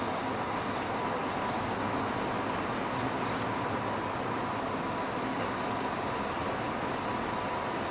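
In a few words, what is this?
bicycle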